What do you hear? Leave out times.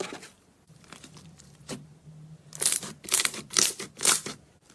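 Hands pressing and kneading slime, making dense crackling and popping as air pockets in the foamy slime burst.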